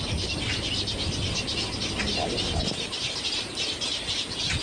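Dense, steady chatter of many birds calling over one another, with wind rumbling on the microphone that eases about three seconds in and a short low knock just before it.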